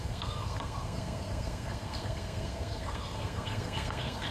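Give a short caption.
Outdoor forest ambience.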